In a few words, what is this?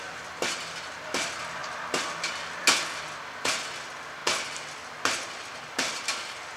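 hand tool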